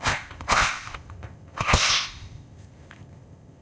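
The cocking handle and roller-delayed bolt of a CETME-pattern rifle being worked by hand, with sharp metallic clacks: two quick ones in the first second, then the loudest, with a brief ring, about two seconds in. A few small clicks of handling follow.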